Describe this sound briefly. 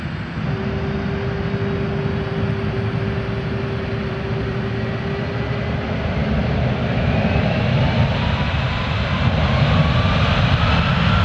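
Airbus A300 turbofan engines spooling up for takeoff.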